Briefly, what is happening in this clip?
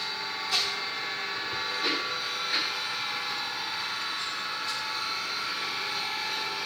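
Steady machine hum in a metal workshop, with sharp metal clicks and knocks as a tool is worked on a loosened prechamber nut in a cylinder head.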